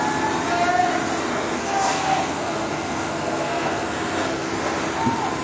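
A steady mechanical drone with a low hum, with distant voices calling over it.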